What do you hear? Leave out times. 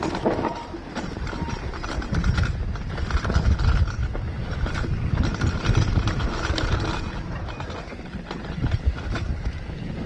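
Mountain bike ridden downhill on a rough dirt forest trail, heard from a camera on the rider: a loud, uneven rumble of tyres over dirt, roots and stones, with frequent knocks and rattles from the bike and wind buffeting the microphone.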